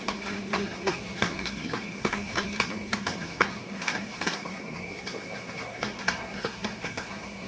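Kittens' paws and claws clicking and tapping irregularly on a hard terrazzo floor as they scamper and play, over a steady hum.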